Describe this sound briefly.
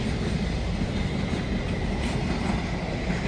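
Container freight train's wagons rolling past close by: a steady rumble of wheels on rail with clickety-clack over the rail joints and a faint steady high wheel squeal.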